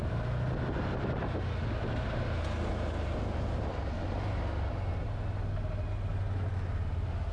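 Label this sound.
side-by-side engine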